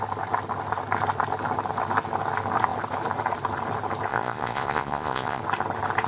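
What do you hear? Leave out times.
Water at a rolling boil in a stainless steel pot of pumpkin chunks and potato: steady, dense bubbling with many small pops.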